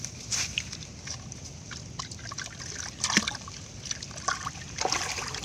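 Hands sloshing and splashing in shallow muddy water while grabbing fish trapped in a dug pit: irregular splashes and sloshes, the loudest about three seconds in.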